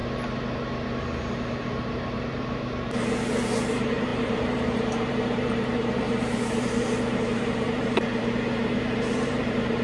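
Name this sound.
machinery hum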